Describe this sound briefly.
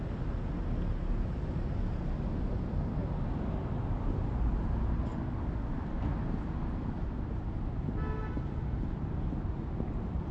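City street traffic: a steady rumble of road noise.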